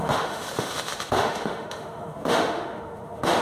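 Fireworks going off: four loud bangs about a second apart, each trailing off, with two smaller cracks in between.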